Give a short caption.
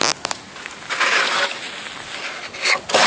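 Irregular rustling and crackling handling noise close to the microphone among dry grass.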